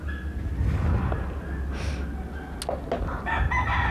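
Rooster crowing faintly, with a couple of sharp clicks from a hand-held clip-on microphone about three seconds in.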